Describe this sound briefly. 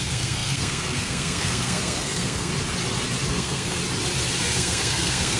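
Water being poured into a hot kazan of fried meat and onions for plov: a steady rush and hiss of water over a steady low hum.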